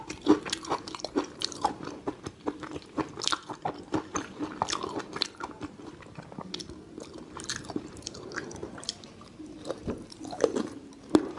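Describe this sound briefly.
A person biting, sucking and chewing spicy raw shrimp in chili oil, with many quick, irregular sharp clicks and crunches from the shells and mouth.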